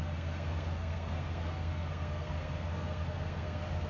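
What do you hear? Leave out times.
Wright Scania Solar single-deck bus driving at a steady pace, heard from inside the passenger cabin: a constant low engine drone mixed with road and tyre noise, with a faint steady whine above it.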